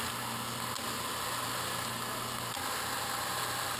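Burgmaster turret drill press running with a steady motor hum while its six-spindle turret is indexed round, clicking sharply into the next chuck position twice, about a second in and again near three seconds.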